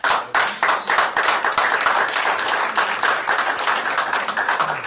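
Small audience applauding: many hands clapping in quick, irregular succession, thinning out near the end.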